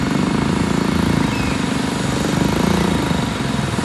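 A 10-ton truck crane's diesel engine running steadily while the crane holds a 40 ft container aloft. The engine eases off about three and a half seconds in.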